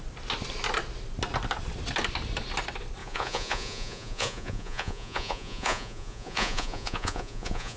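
Scattered light clicks and taps of a plastic ruler pressing a coin-cell CMOS battery down into its holder on a computer motherboard, with a few sharper clicks in the second half.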